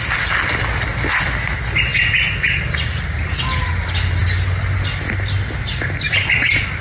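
Small birds chirping in short, scattered calls over a low steady rumble, with a few sharp clicks.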